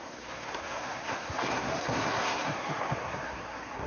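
Coastal brown bear lunging into a river after fish: a loud surge of splashing, churning water about a second in that eases off over a second or so, over a steady rush of water.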